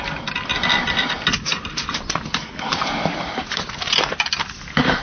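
Irregular small clicks and knocks, several a second with no steady rhythm, from hands working fishing tackle and a freshly landed crucian carp.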